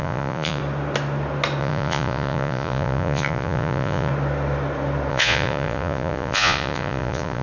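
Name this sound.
hammer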